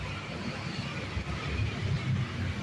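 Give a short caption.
Hot oil sizzling in a wok as peanut crackers fry and fresh batter hits the oil, over a steady low rumble.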